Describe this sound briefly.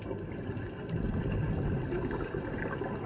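Scuba diver breathing through a regulator underwater.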